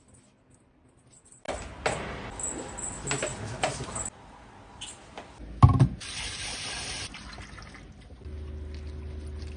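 Kitchen tap running water into a glass bowl of strawberries at a sink, with handling clatter and one loud dull thump about five and a half seconds in.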